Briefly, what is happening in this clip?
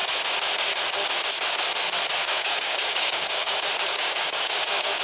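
P-SB11 spirit box radio sweeping rapidly through stations, giving a loud, steady static hiss finely chopped by the sweep, with no broadcast coming through; its user puts the empty static down to no radio signal reaching it underground.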